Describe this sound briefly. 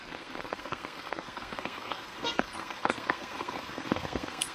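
Heavy rain falling: a steady hiss with many sharp ticks of drops striking close by.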